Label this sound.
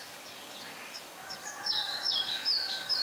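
songbird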